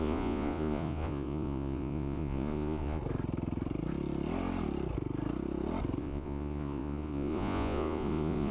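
Yamaha WR450F single-cylinder four-stroke dirt bike engine under way on a trail, its revs rising and falling several times as the throttle is worked, highest at about five and eight seconds in.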